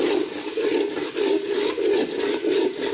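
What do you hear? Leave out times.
Chopped onions and garlic paste frying and bubbling in hot oil in a cooking pot as they brown, swelling in waves as a spoon stirs them.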